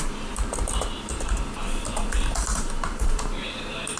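Computer keyboard keystrokes: light clicks at irregular spacing, made while editing an equation.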